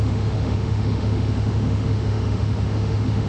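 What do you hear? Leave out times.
Caterpillar C13 ACERT inline-six diesel engine of a 2009 NABI 40-SFW transit bus, heard from inside the bus cabin, idling with a steady low drone. The pitch stays level with no revving.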